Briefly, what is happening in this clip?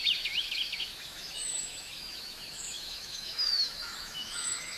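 Several songbirds singing at once, overlapping chirps, trills and warbled phrases.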